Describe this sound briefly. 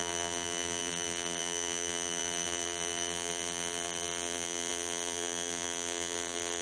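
Beko WM5100S front-loading washing machine with its drum speeding up into a spin.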